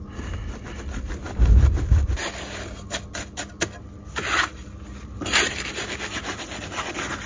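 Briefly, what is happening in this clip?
Wet concrete being worked with a hand trowel over steel reinforcing mesh. Scraping strokes.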